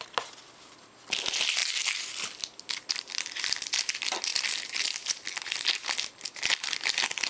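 Foil wrapper of a 2012 Topps Platinum football card pack being torn open and crinkled by hand: a dense crackling crinkle that starts about a second in and keeps on to near the end.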